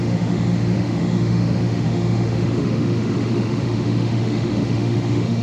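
Stokes Microvac rotary-piston vacuum pump (model 412-10, 10 hp motor) running: a loud, steady mechanical drone with a deep hum.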